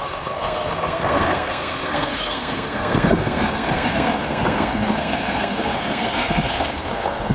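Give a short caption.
Electric trains passing close by, one after another: a steady rush of steel wheels on rail with clattering over rail joints and a high hiss.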